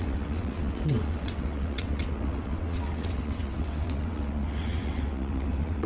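Hands and a small knife working loose potting mix of sawdust and compost in a plastic pot, with faint scraping and rustling and a few light clicks, over a steady low hum.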